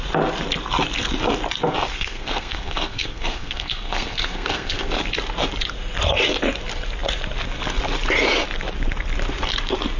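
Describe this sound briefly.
Close-up eating of pork knuckle: biting, chewing and wet smacking of the mouth as meat is pulled off the bone, made of many short sharp clicks with a few longer, louder mouth sounds.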